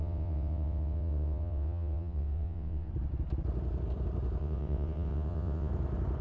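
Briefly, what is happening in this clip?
Yamaha R1M sport bike's crossplane inline-four engine running on the road, under heavy wind rumble.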